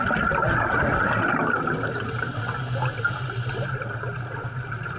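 Underwater bubbling and gurgling as air bubbles rise through the water, a continuous wash that is a little louder in the first couple of seconds.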